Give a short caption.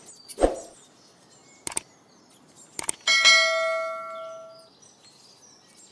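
Small birds chirping.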